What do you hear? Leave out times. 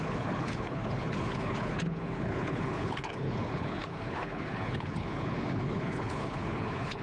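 Road and engine noise heard inside a moving car's cabin, a steady rumble and hiss.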